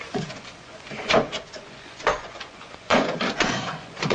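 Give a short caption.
Scattered knocks and clinks as things, among them a glass, are handled at a wooden cupboard shelf.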